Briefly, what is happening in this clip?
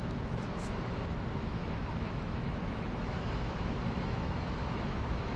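Steady low rumble of city ambience outdoors.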